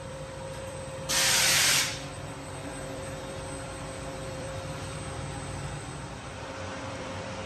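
Fiber laser cutting machine running with a steady hum and a faint constant whine. About one and a half seconds in, a loud hiss of compressed assist gas blows from the cutting head for under a second, then stops.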